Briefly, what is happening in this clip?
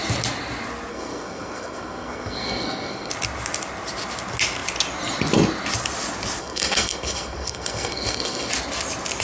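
Clear plastic shrink wrap being picked at, torn and peeled off a cardboard Blu-ray slipcover box. It crinkles.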